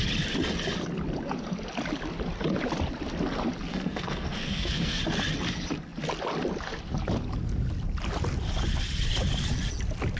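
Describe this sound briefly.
Wind buffeting the jetski's camera microphone and small waves slapping against its hull as it drifts at sea, with scattered knocks.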